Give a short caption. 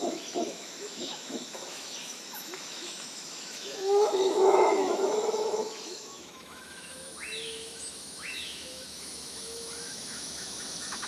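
Outdoor nature ambience: birds chirping and singing in quick trills over a steady high insect drone.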